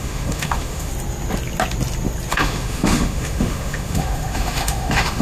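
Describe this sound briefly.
Plastic ladle and metal spoon tapping and scraping against a metal wok and a plastic bowl while fish soup is dished out, a scattered series of short sharp clicks and knocks.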